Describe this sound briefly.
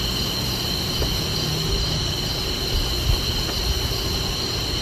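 Crickets chirping in a steady, high-pitched chorus that does not let up.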